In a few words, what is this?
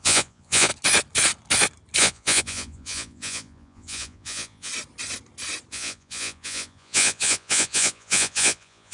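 spray can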